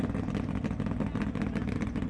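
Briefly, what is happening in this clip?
Formula offroad buggy's V8 engine running hard without a break as the buggy climbs a steep loose-gravel slope.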